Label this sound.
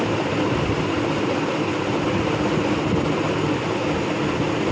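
background noise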